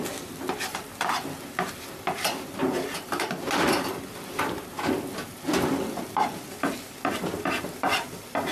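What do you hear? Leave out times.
Egg, tomato and cheese omelet sizzling in a nonstick frying pan while a spatula scrapes and pushes it.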